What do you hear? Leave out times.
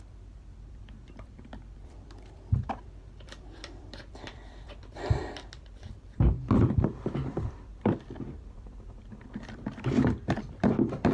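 Handling noises from squeezing a plastic Elmer's glue bottle over a plastic tub and working the sticky slime by hand: scattered small clicks and knocks.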